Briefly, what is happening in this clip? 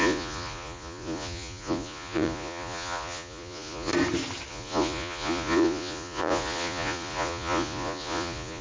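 Chicken with tomatoes and ginger-garlic paste sizzling gently in a non-stick kadai.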